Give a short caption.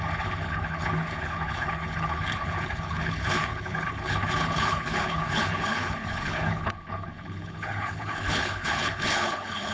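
Dirt-track race car's V8 engine heard from inside the cockpit, idling steadily while the car sits still.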